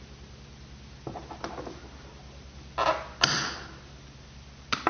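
Side cutters working on a nylon cable tie: a few light clicks, then two sharp snaps about half a second apart as the tie is cut, and another click near the end.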